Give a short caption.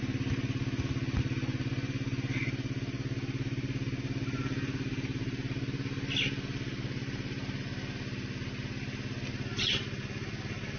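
A steady low mechanical hum, like a motor or engine running.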